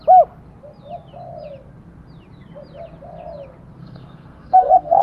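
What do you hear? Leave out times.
Spotted dove cooing.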